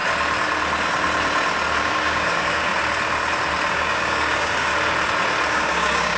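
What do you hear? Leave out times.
John Deere 410G backhoe's 4045TT four-cylinder turbo diesel running steadily while the front loader arms are raised and the bucket tilted hydraulically.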